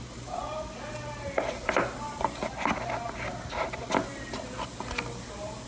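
Plastic and cardboard packaging being handled as accessories are taken out of an iPhone box's tray: a string of sharp clicks and taps, the loudest about one and a half and two and a half seconds in.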